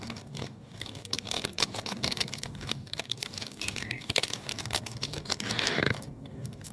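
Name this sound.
candy wrapper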